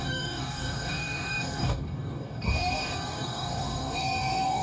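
Hydraulic leveling-jack pump motor on a Class A motorhome running with a steady whine. About two seconds in it cuts out, its pitch falling away, then starts again about half a second later with its pitch rising back: the jacks are being powered down. A short high beep repeats about every second and a half.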